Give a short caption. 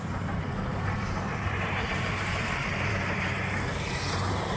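Kubota rice combine harvester running as it cuts and threshes.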